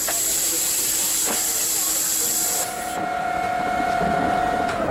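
Airliner cabin overhead air vent (gasper) hissing as it is turned open, with a click about one and a half seconds in and a low steady cabin hum beneath. The hiss stops about three seconds in, and a steady whining tone follows, growing louder toward the end.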